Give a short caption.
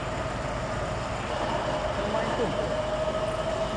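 A road vehicle drives past.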